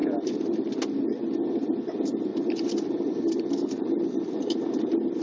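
Coach engine and running noise heard from inside the cabin while it drives slowly: a steady low drone with scattered small clicks and rattles.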